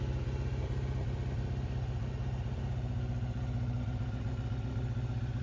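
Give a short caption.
1991 Yamaha FZR600 Genesis's inline-four engine idling steadily.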